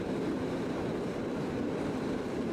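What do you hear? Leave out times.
PKP Intercity TLK passenger train running on the rails, heard from aboard a coach: a steady rumble of wheels on track.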